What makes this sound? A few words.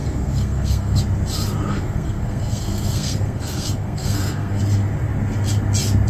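safety razor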